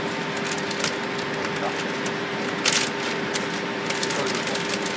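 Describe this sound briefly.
Steady electric hum and running noise inside the leading panoramic car of an MOB Golden Pass electric train as it rolls slowly through a station, with a few faint clicks and knocks.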